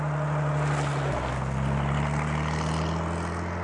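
Rat rod's engine driving past close by, its note dropping in pitch as it passes about a second in, then easing slightly as it moves away.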